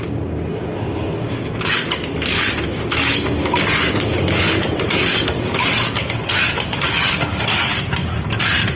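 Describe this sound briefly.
Socket ratchet wrench being worked back and forth, its pawl clicking in short bursts.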